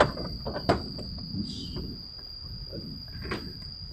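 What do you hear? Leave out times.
Plastic clicks and knocks as a car's turn-signal lamp housing is handled and pressed into place on the front corner.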